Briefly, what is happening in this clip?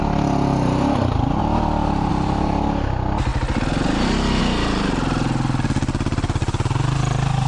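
Dirt bike engine running steadily.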